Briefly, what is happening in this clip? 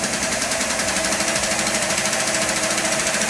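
Tormach PCNC 1100 mill taking a light facing cut with a single-flute Superfly fly cutter at 640 RPM: a rapid, even hammering as the one cutting edge strikes on each turn, an interrupted cut that is beating the part in its soft jaws.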